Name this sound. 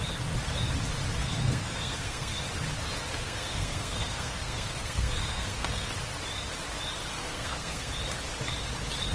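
rain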